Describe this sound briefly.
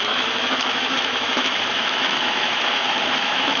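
Emax Interceptor FPV RC car driving on a hard tiled floor, recorded from its onboard camera.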